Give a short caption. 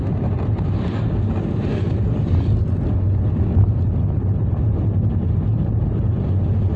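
A car driving along a road: steady engine and tyre rumble.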